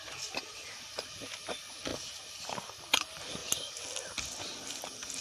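Close-miked eating sounds: fingers mixing and pressing rice and mashed food on a banana leaf, with chewing and many small scattered clicks and smacks.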